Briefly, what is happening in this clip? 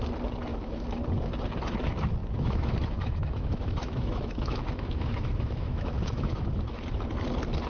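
Mountain bike riding down a dirt trail: wind buffeting the microphone, tyre noise on the dirt, and the frequent clatter and rattle of the bike over bumps.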